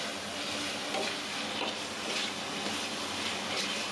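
Ground spice paste sizzling as it fries in an aluminium wok, stirred with a spatula that scrapes the pan, with a few sharp clicks of the spatula against the metal. The paste is being sautéed until cooked through.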